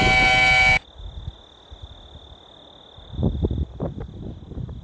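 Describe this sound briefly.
A portable air compressor running steadily with a high whine.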